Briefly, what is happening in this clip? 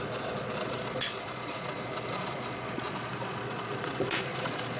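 Steady low hum of a small motor with hiss, and three sharp clicks.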